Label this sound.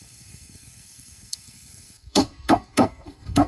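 knife chopping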